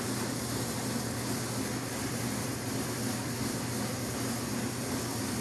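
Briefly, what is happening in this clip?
Steady mechanical drone of running machinery.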